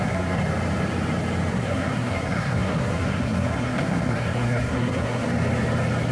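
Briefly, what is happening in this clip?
Electric TV lift motor running steadily as it raises a flat-screen TV up out of its cabinet: a low, even mechanical hum.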